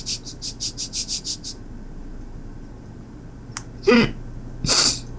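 A man's stifled, near-silent laughter: a quick run of breathy puffs through the nose, about five a second, then a short hummed 'mm' and two more breathy snorts.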